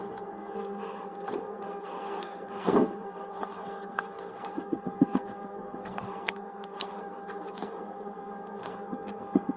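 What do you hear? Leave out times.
Light clicks, taps and small scrapes of metal tweezers picking small stickers off a sticker sheet and pressing them onto a paper planner page, over a steady low hum.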